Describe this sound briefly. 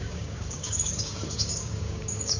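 Short, very high-pitched shrill chirping calls.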